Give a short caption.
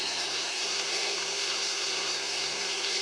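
Makita angle grinder with a Bisazza glass-mosaic blade, running slowed down, the low speed used to cut glass tile cleanly without chipping.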